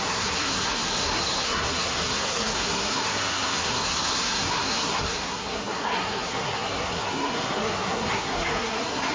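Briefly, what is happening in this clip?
High-velocity dog dryer blowing steadily through its hose nozzle into a thick dog coat: a loud rushing hiss over a steady motor whine.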